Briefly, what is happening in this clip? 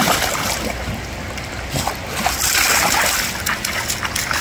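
Fast-flowing creek water rushing, with dogs splashing as they wade in the shallows; the splashing comes in louder surges at intervals.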